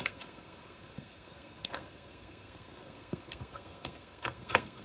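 Light, scattered clicks and taps of small craft pieces being handled and set down on a table, with a sharper cluster of clicks at the very start.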